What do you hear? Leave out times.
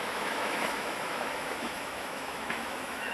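Steady outdoor background noise: a soft, even hiss with a few faint clicks.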